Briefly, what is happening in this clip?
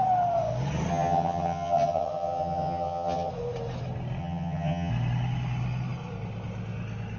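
Diesel tipper truck engines with loud exhausts revving hard under load, the pitch rising and falling several times.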